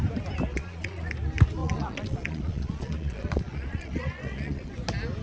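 Players' voices and calls during a grass volleyball rally, with sharp smacks of the ball being played. The loudest smack comes a little under one and a half seconds in.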